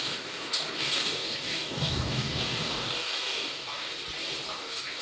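Coloured pencils scratching on paper as two children colour, with a few light clicks.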